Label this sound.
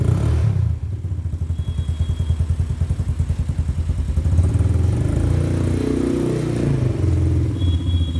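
ATV engine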